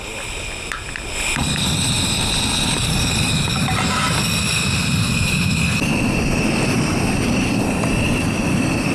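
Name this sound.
frying food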